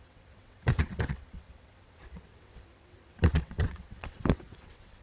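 Plywood walking Moai kit stepping down a wooden slope, its eraser-soled feet and wooden body parts knocking on the board: two knocks about a second in, then a quicker run of four or five about three and a half seconds in. A low steady hum lies underneath until the sound cuts off abruptly near the end.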